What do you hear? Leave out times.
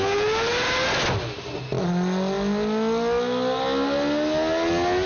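Turbocharged four-rotor rotary engine of an all-wheel-drive Mazda RX-7 running hard on a chassis dyno.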